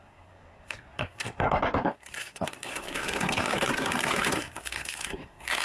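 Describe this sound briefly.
Plastic piping bag crinkling and rustling as it is handled and the frosting inside is pushed down with a plastic ruler, with scrapes and sharp clicks.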